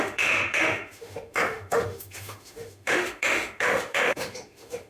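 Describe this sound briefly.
A spatula scraping and knocking against a nonstick pan as cooked vegetables are stirred and mashed.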